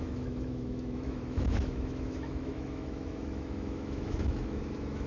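Isuzu FVR truck's six-cylinder diesel engine running steadily under way in fourth gear, heard from inside the cab. Two low thumps stand out, about two seconds in and again past the four-second mark.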